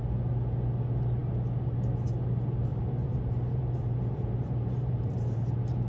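A steady low hum runs throughout, with a few faint crisp ticks and rustles as a sheet of construction paper is folded back and pressed flat by hand.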